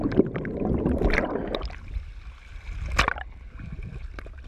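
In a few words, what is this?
scuba bubbles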